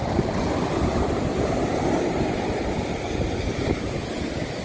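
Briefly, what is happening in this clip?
Ocean surf breaking and washing up a sandy beach, swelling and easing, with wind rumbling on the microphone.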